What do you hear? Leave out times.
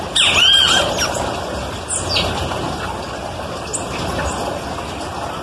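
Small birds chirping and calling in short, high notes scattered throughout.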